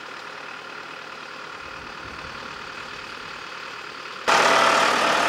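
Tractor engine running steadily, jumping suddenly louder about three-quarters of the way in.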